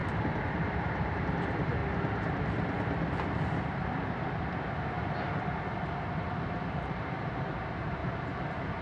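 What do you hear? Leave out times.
Cabin running noise of an E4 series double-decker Shinkansen from the upper deck: a steady rumble and hiss of the train at speed.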